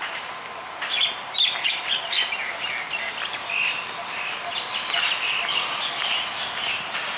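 Birds chirping in quick, overlapping calls, busiest from about half a second in and then running on as steady chatter.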